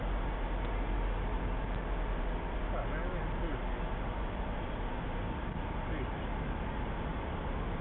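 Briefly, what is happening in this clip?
Fendt tractor pulling a Krone multi-rotor hay rake through cut grass, a steady noise of engine and working machinery.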